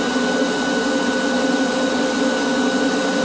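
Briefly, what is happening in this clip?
Canister shop vacuum running steadily, drawing air through a long hose: a constant motor whine over the rush of air, with no change in pitch or level.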